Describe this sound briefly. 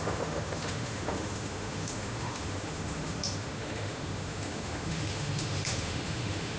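A panko-breaded chicken mac and cheese ball deep-frying in hot oil: sizzling that starts at once as the ball goes in and holds steady, with scattered sharp pops and crackles throughout.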